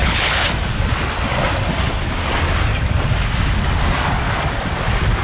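Wind buffeting the microphone over the rush of sea waves as a sailing yacht moves through the water, with swells of hissing wash about half a second in and again around the middle.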